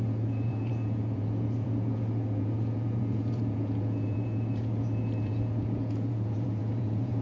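Steady low mechanical hum of a coal mine's shaft winding machinery, even in pitch and level throughout.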